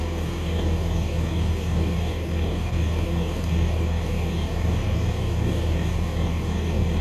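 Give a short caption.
John Deere 325G compact track loader's diesel engine running steadily with an even, deep hum.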